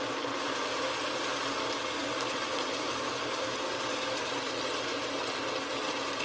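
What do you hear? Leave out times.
Chicken pieces and mushrooms frying in a pan.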